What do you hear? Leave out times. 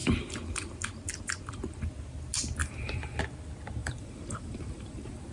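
A person's mouth while sipping and tasting a drink: an irregular run of soft wet clicks and lip smacks.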